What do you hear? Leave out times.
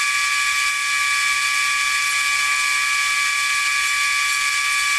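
A steady high-pitched machine whine over a loud hiss, holding one pitch and level throughout, with a few brief dips.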